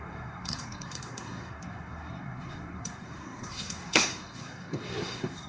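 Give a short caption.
Small clicks, ticks and crinkles of a foil-wrapped cheese wedge being peeled open with a knife, with the knife tapping on a plastic board, over a steady low hum.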